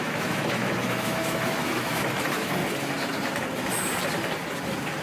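Leyland National Mark 1 single-deck bus on the move, heard from on board: its diesel engine running steadily under a dense road and body noise, with frequent small clicks and knocks.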